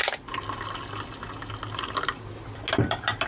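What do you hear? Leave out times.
Light clicks and glassy clinks at a table.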